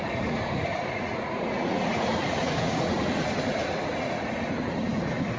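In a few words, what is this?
passing train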